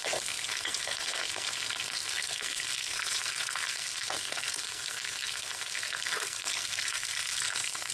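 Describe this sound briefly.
Stuffed bell pepper rings frying in hot oil in a pan: a dense, crackling sizzle.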